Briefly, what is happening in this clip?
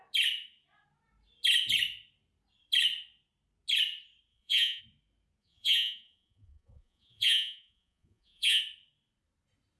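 Budgerigar giving repeated short contact calls.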